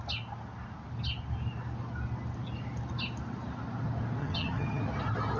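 A small songbird repeating a short, high, falling chirp about once a second, with a low rumble growing louder toward the end.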